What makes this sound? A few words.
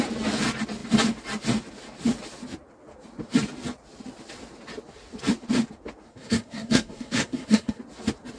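snow shovel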